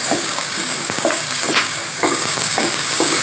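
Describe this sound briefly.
Onions and garlic-ginger paste sizzling in oil in a kadai, stirred with a wooden spatula that scrapes the pan in short, frequent strokes.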